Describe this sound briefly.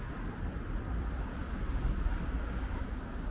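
Street traffic: cars driving past on a multi-lane city road, a steady rumble and tyre hiss that swells several times as vehicles go by.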